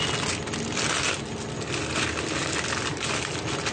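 Rustling, crinkling handling noises with a few light knocks, loudest about a second in, as a small aluminium pot holding water and Maggi noodle cakes is handled.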